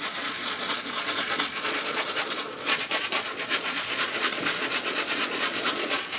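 Small shaving brush working Arko shaving-soap lather over stubbled cheek and chin: a steady bristly rubbing with fine crackles of lather.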